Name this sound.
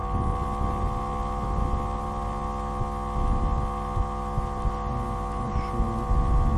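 hum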